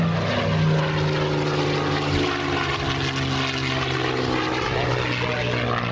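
A P-51D Mustang's Packard Merlin V-12 engine and propeller running loudly in a flying pass. The engine note shifts slightly in pitch a couple of times as the aircraft manoeuvres.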